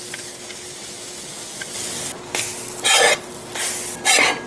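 Pancake batter sizzling faintly on a hot seasoned steel griddle, with two short, louder scraping sounds about three and four and a half seconds in.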